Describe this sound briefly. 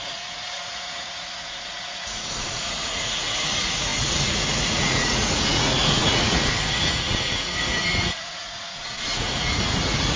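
Angle grinder with a cut-off disc cutting into the steel shell of a refrigerant cylinder.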